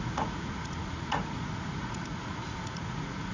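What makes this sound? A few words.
hum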